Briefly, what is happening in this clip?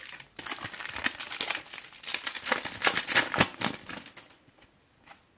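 Foil wrapper of a Match Attax trading-card pack being torn open and crinkled in the hands.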